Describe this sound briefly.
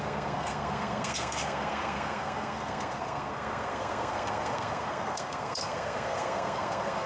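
Steady outdoor background hum and noise, with a few short clicks and rustles from gloves and gear being handled.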